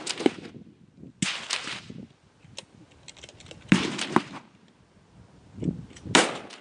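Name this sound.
rifle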